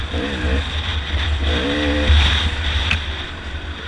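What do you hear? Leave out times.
Off-road dirt bike engine revving up and down in short bursts as the throttle is worked over a rough trail, over a steady wind rumble on the helmet-camera microphone.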